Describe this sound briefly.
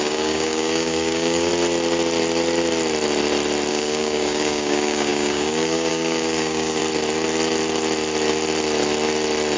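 ASP 5cc four-stroke model glow engine running on a ground test at fairly high speed, its pitch rising and falling a few times as the throttle is worked.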